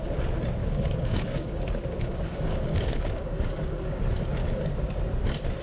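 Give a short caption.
Riding noise from a bicycle ride: heavy wind rumble and road noise, a steady hum that slowly shifts in pitch, and scattered clicks and knocks.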